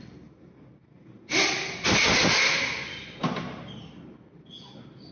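A loud hiss of rushing air, starting about one and a half seconds in, strongest for about half a second, then dying away over a second or so.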